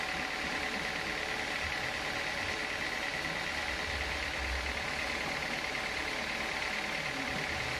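Home-built band sawmill running steadily with a high whine, idling while a teak log is loaded and not cutting.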